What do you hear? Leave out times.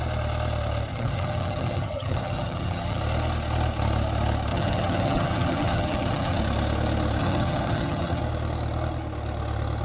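Farm tractor's diesel engine running steadily as it pulls a tine cultivator through the soil.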